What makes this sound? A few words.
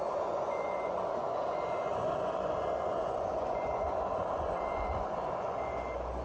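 RC wheel loader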